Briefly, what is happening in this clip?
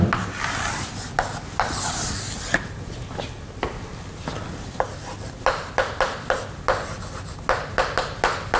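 Chalk writing on a blackboard: quick clicks and taps in several bursts as equations are written.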